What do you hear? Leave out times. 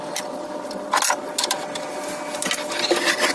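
Irregular clicks and clinks of small metal parts being handled and set down, with a few short scraping sounds, over a faint steady hum.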